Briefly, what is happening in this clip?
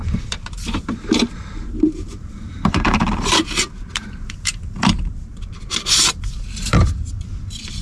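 Small items being handled and set down on a plastic storage tote: scattered clicks, knocks and scrapes, with rustling in between, as coffee makings are got out and opened.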